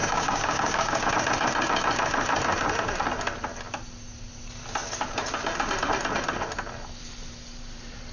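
Bing live-steam toy engine running fast, a rapid even clatter over steam hiss, in two runs with a break about three and a half seconds in. The clatter is noisy, which the owner puts down to the drive on the governor.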